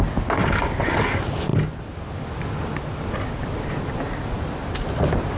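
Handling noise from the parts of a battery multi-tool: a rustle lasting about a second, then a sharp click and a few separate clicks and knocks of plastic and metal parts, the loudest a knock near the end.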